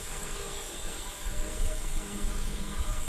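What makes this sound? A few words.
lawn mower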